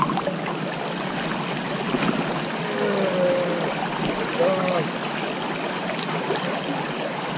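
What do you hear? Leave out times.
Shallow river riffle: water running over stones around an inflatable boat.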